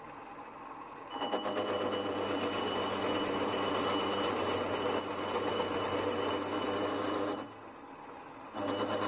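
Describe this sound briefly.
Milling machine running with a gear cutter, cutting the teeth of a 72-tooth steel gear: loud stretches with a steady high ring alternate with quieter running.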